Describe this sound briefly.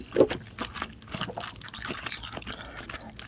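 Chewing and mouth sounds of a person eating spoonfuls of kimchi stew with rice, with dense small wet clicks and crunches throughout.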